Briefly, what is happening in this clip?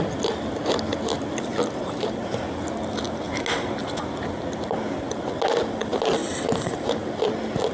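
A person eating close to the microphone.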